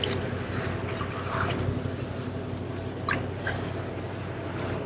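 Small waves washing steadily against jetty rocks, with a couple of faint clicks.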